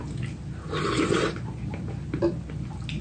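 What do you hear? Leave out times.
Metal spoon clinking and scraping against stainless steel bowls during a meal, a handful of sharp clinks spread out.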